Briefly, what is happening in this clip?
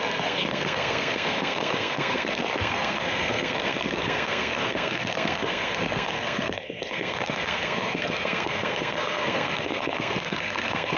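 Rain falling steadily in a dense patter of drops.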